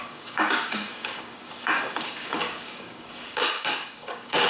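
A few sharp knocks and clicks of a hard plastic engine shroud with its recoil starter being worked loose and lifted off a small Briggs & Stratton mower engine, with a quick double knock near the end.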